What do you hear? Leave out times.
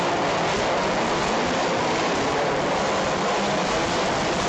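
Several radio-controlled 4WD off-road buggies racing on a dirt track, their motors continually rising and falling in pitch as they accelerate and brake around the corners.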